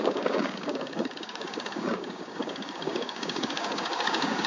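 Long-boom excavator with a vibratory sheet-pile hammer running, a steady heavy mechanical din with a fast, even rattle.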